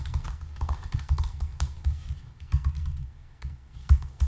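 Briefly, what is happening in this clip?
Computer keyboard typing.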